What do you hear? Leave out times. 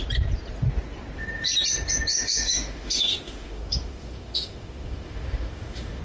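Small birds chirping in many short, high calls throughout.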